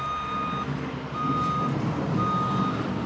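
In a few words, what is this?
reversing alarm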